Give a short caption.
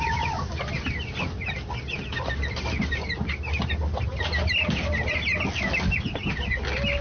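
Mixed pen of meat chickens and meat ducks calling: a dense, continuous chorus of short high chirps, with an occasional longer, lower call.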